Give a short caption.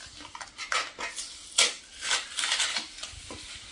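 Paper and plastic card packaging rustling and being worked open by hand.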